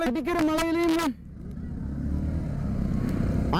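A motorcycle under way, a low rumble of engine and wind that grows louder, heard from a camera on the bike, between a man's spoken words at the start and end.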